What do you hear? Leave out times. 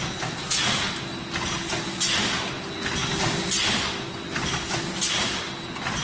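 Double-lane horizontal form-fill-seal pouch packing machine running in production.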